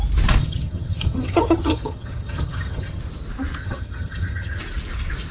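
A flock of Australorp, Black Sexlink and Cuckoo Marans hens clucking while they peck at grass, with a short run of louder clucks about one and a half seconds in and a sharp click a little before that.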